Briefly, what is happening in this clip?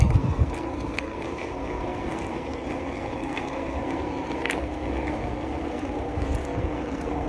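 Model ocean liner's drive motor humming steadily with a thin whine, over water trickling and lapping around the hull.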